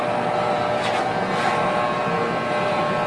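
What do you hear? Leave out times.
Electric hair clippers running with a steady buzz.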